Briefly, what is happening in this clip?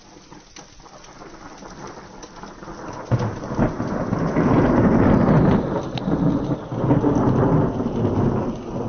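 Thunder rumbling in a severe thunderstorm, over steady rain.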